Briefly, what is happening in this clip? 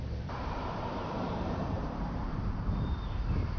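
Steady outdoor street noise: a rumbling hiss of the kind road traffic makes.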